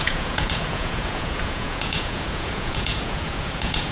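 Computer mouse clicking: four quick double clicks, about one a second, over a faint steady hiss.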